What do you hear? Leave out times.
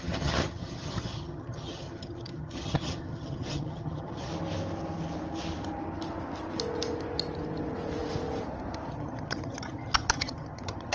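Phone being handled, with scattered sharp clicks and taps.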